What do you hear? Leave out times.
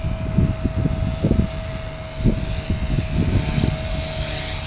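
Align T-Rex 250 electric RC helicopter whining at a steady high pitch, with low thumps underneath.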